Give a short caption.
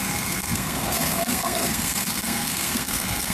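Barbecue-sauced chicken leg quarters sizzling on hot gas-grill grates, with a few sharp metallic clicks of tongs and a spatula against the grates as the pieces are turned.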